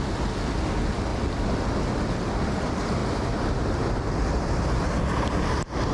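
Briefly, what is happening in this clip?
Ocean surf breaking and washing up the beach, steady and loud, with wind buffeting the microphone.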